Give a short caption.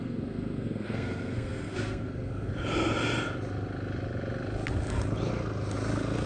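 Dirt bike engines running: a steady idle throughout.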